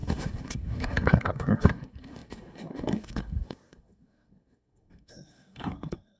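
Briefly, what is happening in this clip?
Handheld handling noise: scattered clicks and knocks.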